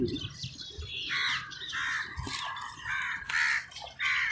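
Crows cawing, several short harsh calls one after another.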